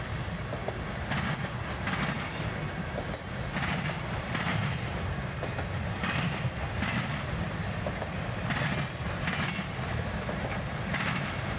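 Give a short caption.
Freight train cars rolling past: a steady heavy rumble with regular clickety-clack of the wheels.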